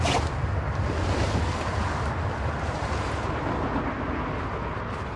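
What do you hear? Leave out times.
Rustling and scraping as a body is dragged across the ground and into leafy bushes, over a steady low rumble.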